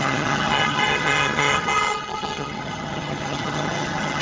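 Truck horn honked in a quick run of about five short multi-tone toots, roughly three a second, over the low rumble of passing truck engines. A brief loud hiss comes near the end.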